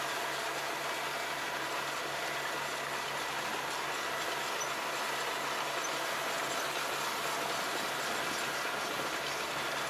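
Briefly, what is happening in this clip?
Tractor engine running steadily while it pulls a ridge-forming, plastic-mulch-laying implement through tilled soil, with mechanical clatter from the implement.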